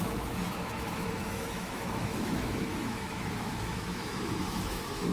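Log debarking and rounding machine running, its cutter stripping bark from a rotating log: a steady rough mechanical grinding with a faint steady hum, and a brief knock near the end.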